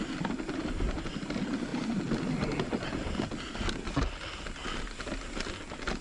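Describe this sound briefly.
Mountain bike rolling fast down a dirt trail: steady tyre noise on dirt and gravel.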